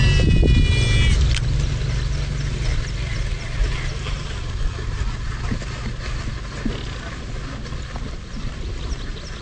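Baitcasting reel during a cast: a brief high whine from the spinning spool that slides down in pitch and stops after about a second and a half, with a loud low thump at the same time. After that, faint regular ticking, about three a second, over a steady low rumble.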